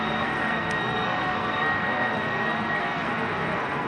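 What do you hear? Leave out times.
Electric tram passing, its drive giving a steady whine over a steady street hiss.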